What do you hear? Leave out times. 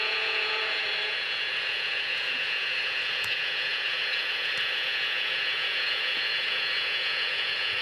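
Model diesel locomotive's QSI sound decoder, in an Atlas GP40-2, sounding its horn in two blasts.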